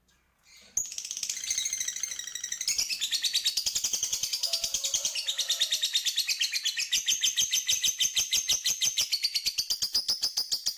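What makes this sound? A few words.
lovebird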